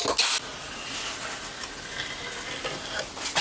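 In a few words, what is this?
nail gun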